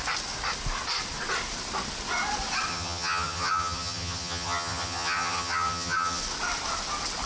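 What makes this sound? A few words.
dog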